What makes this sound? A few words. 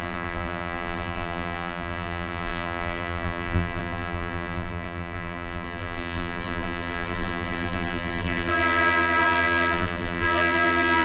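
train horn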